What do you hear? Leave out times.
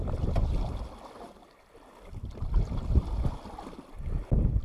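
Gusty wind buffeting the microphone in uneven rumbling surges with brief lulls, over water sloshing as a shovel is worked in a long hole cut through lake ice.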